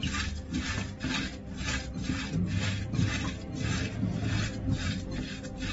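Hands squeezing and working pieces of dry bread in a ceramic bowl: a rhythmic rustling crunch, about three squeezes a second.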